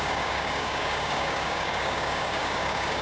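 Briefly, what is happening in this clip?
An engine idling steadily at a constant level.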